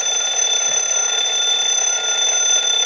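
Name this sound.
alarm clock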